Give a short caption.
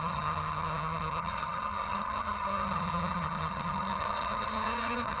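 KZ2 shifter kart's 125 cc two-stroke engine, heard from the kart itself, running at part throttle with its pitch stepping up and down.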